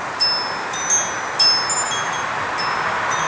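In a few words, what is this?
wind chime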